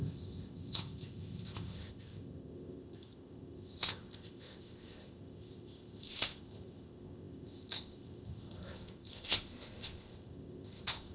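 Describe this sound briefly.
Adhesive cork pads being peeled one at a time off their backing sheet and pressed onto the bottoms of tea light holders.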